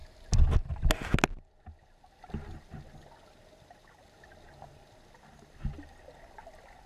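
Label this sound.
water splashing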